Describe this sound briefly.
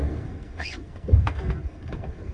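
Wind buffeting the microphone as a low, uneven rumble.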